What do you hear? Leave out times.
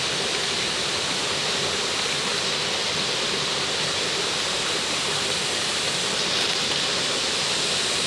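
Steady rushing noise of flowing water.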